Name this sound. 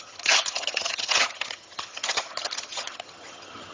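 foil wrapper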